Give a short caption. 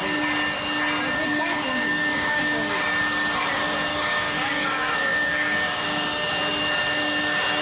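Twin-spindle CNC router cutting grooves in an aluminium panel: a steady high spindle whine over a broad rush of air.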